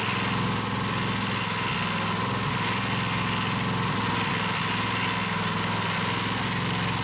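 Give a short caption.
Small engine of a portable cement mixer running steadily, turning the drum with wet concrete inside.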